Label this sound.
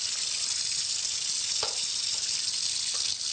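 running water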